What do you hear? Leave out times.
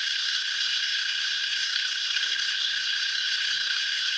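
A cicada singing at very close range: a loud, steady, unbroken buzz.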